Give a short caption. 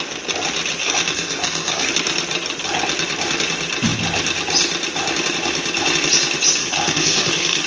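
Friend picot-edging sewing machine running steadily, a rapid, even mechanical clatter of needle strokes as it stitches a picot edge along the fabric.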